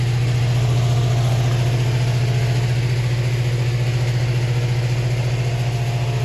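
Greenhouse fan running, a loud steady hum that fills the hoop house.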